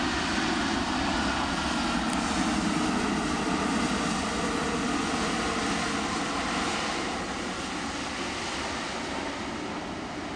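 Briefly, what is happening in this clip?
Jet engines of an AirAsia Airbus A320-family airliner landing.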